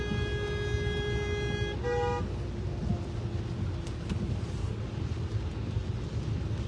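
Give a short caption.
Steady low road and engine rumble inside a moving car, with car horns honking.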